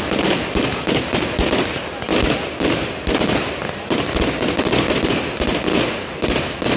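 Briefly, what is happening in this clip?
Consumer firework batteries firing.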